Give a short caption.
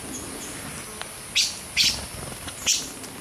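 Silver-eared mesia giving harsh scolding calls.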